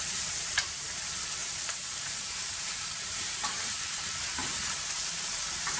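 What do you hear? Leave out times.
Shredded chicken and vegetables sizzling steadily in oil in a wide frying pan, stirred with a wooden spoon that scrapes and knocks against the pan now and then.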